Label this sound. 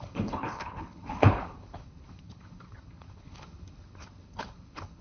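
slime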